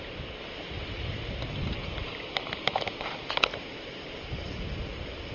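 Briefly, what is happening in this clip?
Bicycle ridden through tall grass: a steady rushing hiss of grass brushing the bike and wind on a chest-mounted microphone.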